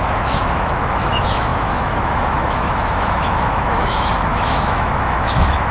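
Outdoor ambience: a steady low rush with small birds chirping briefly now and then, and a single low thump near the end.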